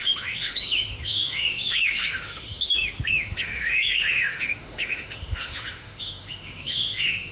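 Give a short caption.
Caged red-whiskered bulbuls singing in competition: short, bright warbled phrases repeated over and over, several birds answering one another with hardly a gap.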